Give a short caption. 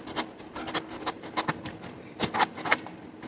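Knife chopping raw jackfruit on a cutting board.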